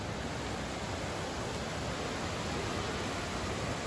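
Steady rushing of a river's waterfall and rapids, white water pouring over rock ledges, even and unbroken.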